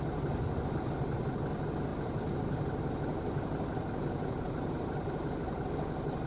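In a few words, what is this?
car interior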